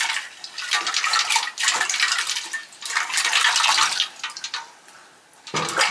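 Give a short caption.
Repeated rasping strokes as the top of a brick stove is scraped with a flat metal scraper and swept with a straw hand broom, stroke after stroke with short pauses.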